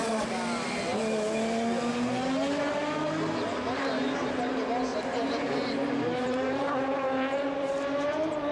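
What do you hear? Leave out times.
Super 1600 rallycross cars' 1.6-litre four-cylinder engines revving hard, the pitch climbing and dropping again and again through gear changes and corners, with more than one engine heard at once.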